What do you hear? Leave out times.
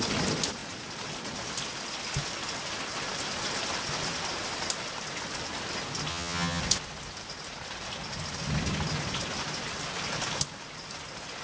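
Steady rain falling in a thunderstorm.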